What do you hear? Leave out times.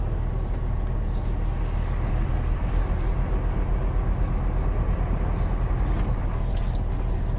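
A lorry's diesel engine running steadily on the move, heard from inside the cab as a low, even drone, with a few faint clicks.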